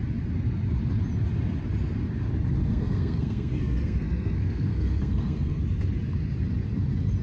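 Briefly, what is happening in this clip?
Double-stack intermodal freight train's well cars rolling past, a loud steady rumble of steel wheels on the rails.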